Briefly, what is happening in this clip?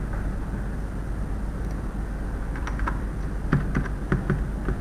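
Computer keyboard keys typed in scattered single taps and short runs, over a steady low hum.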